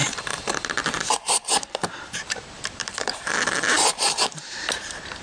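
Stanley knife blade scoring through a plastic sill trim panel in quick, repeated short scraping strokes, cutting along a marked line between two drilled holes to free a slot.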